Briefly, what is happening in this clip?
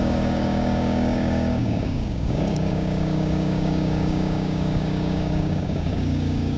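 Kasinski Mirage 250's V-twin engine running as the motorcycle is ridden along at road speed.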